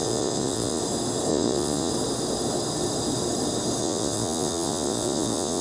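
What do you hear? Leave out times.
Steady hiss of an IPG LightWELD XR handheld laser welder with wire feed running a bead along an aluminum joint, with a few faint ticks along the way.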